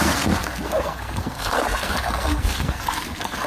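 Pool water splashing as a swimmer flips an inflatable ring over himself and plunges in. The loudest splash comes at the start, another surge about one and a half seconds in, then water sloshing.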